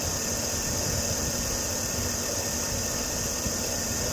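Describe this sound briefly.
Chevrolet Tahoe engine idling with its electric radiator cooling fans running steadily. The fans are weak, which the mechanic suspects is a failing fan motor.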